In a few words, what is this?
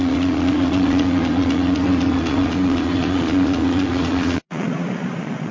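machine hum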